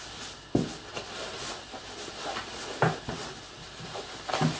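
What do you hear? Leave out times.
Hands pushing fibre stuffing into a fabric toy body and squeezing it into shape: soft rustling of stuffing and cloth, with a few short knocks against the wooden table.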